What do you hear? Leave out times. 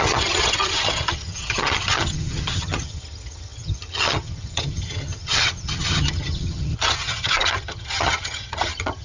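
Old roof tiles being handled and laid over gaps in a roof, clattering and scraping in an irregular string of sharp knocks.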